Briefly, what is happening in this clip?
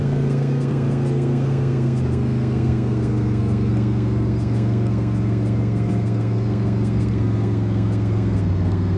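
Bus engine running steadily.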